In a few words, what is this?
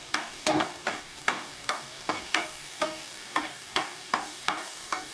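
frying pan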